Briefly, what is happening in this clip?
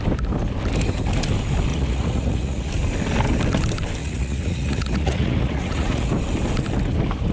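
Wind buffeting a GoPro's microphone during a fast mountain-bike descent, over the steady rumble of tyres on a dirt trail and scattered knocks and rattles from a 2022 Giant Trance X 29 full-suspension bike.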